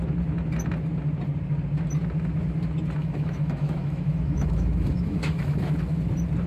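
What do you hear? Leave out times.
A vehicle's engine running steadily while it drives off-road along a dirt track, with occasional light clicks and knocks.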